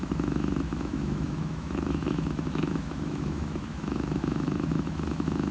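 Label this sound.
cat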